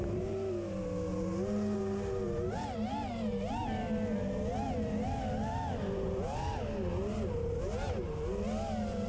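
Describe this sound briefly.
Quadcopter's electric motors and propellers whining, their pitch constantly wavering up and down as the throttle changes in flight.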